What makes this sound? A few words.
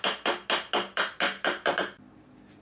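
hammer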